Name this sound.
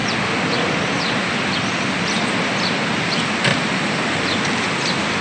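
bird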